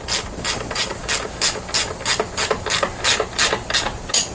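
Ratchet wrench with a 19 mm socket clicking about three times a second as it runs down the top cap bolt of a motorcycle front fork.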